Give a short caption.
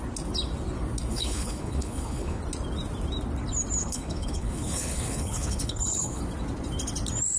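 Starling singing: a long, varied run of quick clicks, chirps and whistles.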